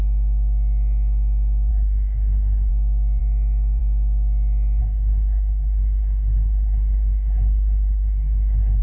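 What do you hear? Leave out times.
Loud, steady low electrical hum like mains hum, with a faint pulsing in its upper tones.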